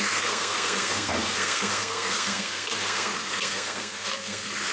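Chicken and potato pieces sizzling as they are fried (bhuna) with garam masala in a metal pot. A spatula stirs through them, scraping against the pot now and then.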